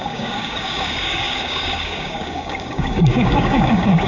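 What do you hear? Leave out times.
Underwater reef ambience with a scuba diver's regulator breathing.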